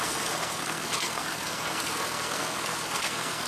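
The McCormick Deering No. 15 baler's onboard engine running steadily under load, belt-driving the baler, with two light knocks about two seconds apart.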